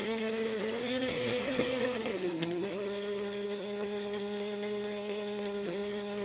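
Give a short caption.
Brushless electric motor of a small twin-hull RC boat whining as it runs, heard from a camera mounted on the hull, over the rush of water.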